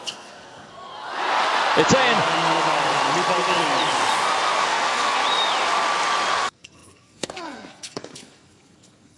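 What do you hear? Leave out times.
Tennis stadium crowd cheering and applauding, with shouts rising out of it, in three loud stretches that each cut off suddenly at an edit. Between them, in quieter stretches, come sharp knocks of a tennis ball bouncing and being struck by rackets.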